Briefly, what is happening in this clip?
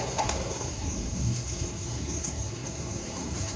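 Cricket giving a steady high-pitched note.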